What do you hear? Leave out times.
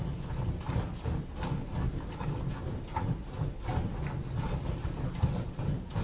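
Hand milking of a Gir cross cow: milk squirting from the teats into a steel bucket in a quick, continuous run of short squirts, over a steady low rumble.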